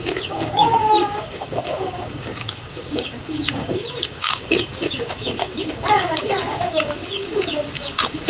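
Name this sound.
rooster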